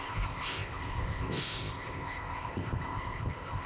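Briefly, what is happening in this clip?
Engine of a 2003 Orion VII CNG transit bus running as the bus moves off slowly.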